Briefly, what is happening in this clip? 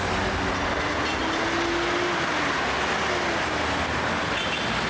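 Hong Kong double-deck electric tram running past close by in street traffic: a steady rumble of motor and wheels on rails.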